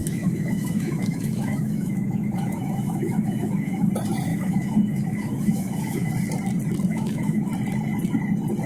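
Steady drone of a Boeing 737 airliner's jet engines and rushing airflow, heard inside the passenger cabin during the landing approach with the flaps extended.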